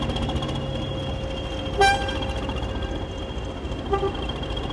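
Two short toots of a diesel locomotive's horn, a loud one about two seconds in and a shorter, quieter one about two seconds later, over the low rumble of a British Rail class 20 locomotive running slowly past.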